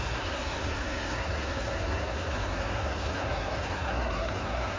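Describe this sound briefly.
Airbus Beluga XL's Rolls-Royce Trent 700 turbofans after touchdown on a wet runway.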